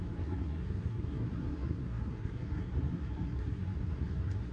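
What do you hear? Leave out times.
Boeing 787-8 cabin noise on final approach.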